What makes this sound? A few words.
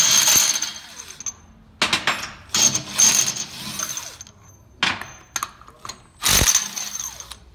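cordless drill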